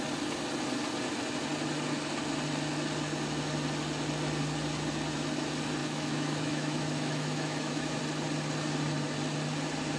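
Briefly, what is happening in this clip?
Electric mixer grinder running steadily with a constant hum, blending mango pulp and sugar in its steel jar.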